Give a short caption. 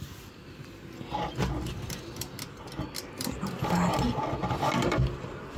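Shredded wild garlic being stuffed and pressed by hand into a glass jar: irregular rustling with sharp knocks and clicks against the glass.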